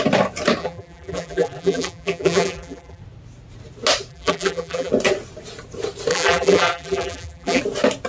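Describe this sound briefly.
Handling noise as a fabric gnome hat is worked by hand onto a wicker basket: irregular rustling and crinkling of the fabric with scattered small clicks, coming in short bursts with quiet gaps between.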